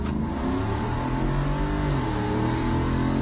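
V8 pickup trucks accelerating hard off the line in a drag race. The engine pitch climbs, drops at a gear change about two seconds in, then climbs again.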